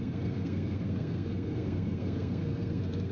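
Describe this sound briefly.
Steady cabin noise inside an Embraer E190 airliner in flight: the drone of its twin General Electric CF34-10E turbofan engines and the rush of air past the fuselage, with a low hum and faint steady whining tones.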